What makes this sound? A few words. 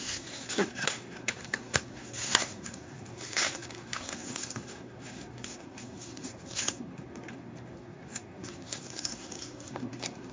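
plastic packaging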